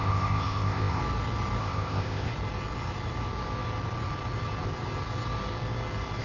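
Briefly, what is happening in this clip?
Loud, unbroken contact-miked noise from an angle grinder cutting through a car tire, mixed with a calculator scraped against sandpaper. A heavy low hum and a steady high whine sit over a dense, harsh hiss.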